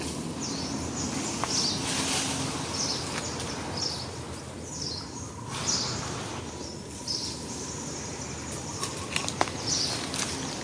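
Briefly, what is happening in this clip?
Rustling of leaves and branches in tree canopy, in several surges.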